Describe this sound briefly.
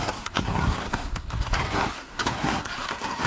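Short forest skis (sliding snowshoes) and ski poles crunching and scraping through snow in uneven strides.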